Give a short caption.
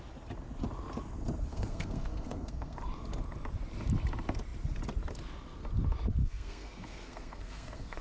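Wind buffeting the microphone in a kayak on open sea water.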